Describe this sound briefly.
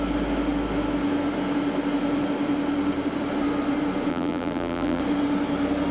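TIG welding on thin stainless steel exhaust tubing: a steady electrical hum from the welder and arc, with a hiss underneath, unchanging throughout.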